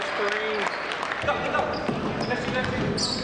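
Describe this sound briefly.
Basketball game sounds in a gym: the ball bouncing on the hardwood floor, with sneakers squeaking and the voices of players and spectators echoing around the hall.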